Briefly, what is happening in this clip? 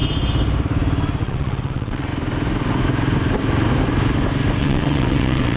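Royal Enfield Himalayan 450's single-cylinder engine running as the motorcycle is ridden in traffic: a rapid, even pulse under a constant rush of noise.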